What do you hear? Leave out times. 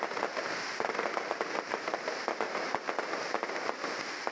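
A fireworks display: a rapid, unbroken string of crackling bangs and pops from many small bursts, keeping up without a pause.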